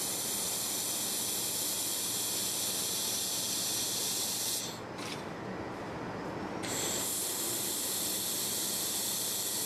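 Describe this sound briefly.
3 kW handheld laser welding gun hissing as it welds a 3 mm stainless steel square-tube butt joint.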